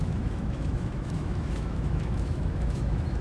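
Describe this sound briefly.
Steady low rumble of the car ferry Lavender's machinery, heard inside a passenger corridor while the ship is still under way.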